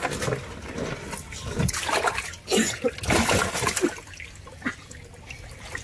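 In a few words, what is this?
water splashing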